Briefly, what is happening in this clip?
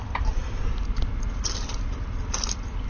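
Close-up eating sounds: chewing, with scattered clicks and scrapes of a spoon against a bowl over a steady low rumble.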